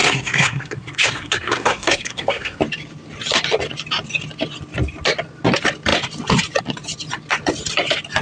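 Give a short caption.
Thin cardboard gift box being folded and assembled by hand: irregular rustling and creasing of the card, with many light taps and clicks.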